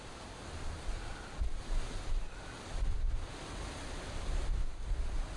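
Strong gusting wind buffeting the microphone: a low rumble with a rushing hiss that swells and drops with each gust.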